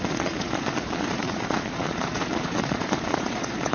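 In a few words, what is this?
rain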